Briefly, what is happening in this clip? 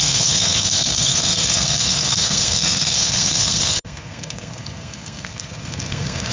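Herring fillets sizzling as they pan-fry in a non-stick frying pan.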